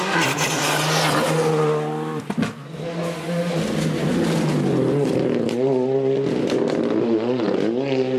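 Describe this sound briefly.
Rally car engines revving hard as the cars accelerate through the gears on a tarmac stage, the pitch climbing in repeated sweeps.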